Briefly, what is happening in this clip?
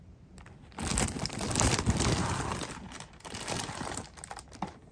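Loose clear plastic wrapping on a boxed phone case crinkling as hands grip and turn the package, in stretches broken by short pauses.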